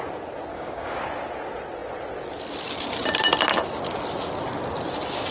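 Hard objects clinking together as a hand rummages through a bag: a short cluster of sharp chinks about three seconds in, within a soft rustle.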